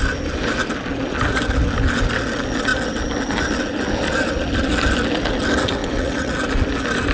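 A bicycle rolling steadily along a road, a continuous rolling noise with uneven low rumbling and faint scattered ticks.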